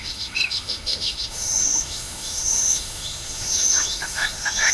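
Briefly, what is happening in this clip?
Chirping and trilling calls of small animals.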